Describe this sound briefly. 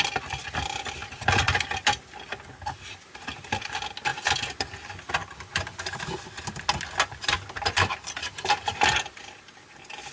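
Irregular clicks, taps and rattles of tools and small metal and plastic parts as a cassette deck is taken apart by hand.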